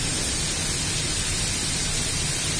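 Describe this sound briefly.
Steady hiss at an even level, strongest in the high frequencies.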